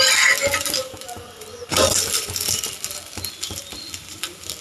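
Steel spatula scraping under a moringa-leaf dosa on a cast-iron tawa and flipping it: a short scrape at the start, then a single sharp knock about one and a half seconds in as it turns, followed by faint light clicks.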